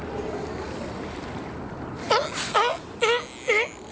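California sea lions barking: a quick run of four barks, about two a second, starting a little past halfway, over a steady rush of wind and water.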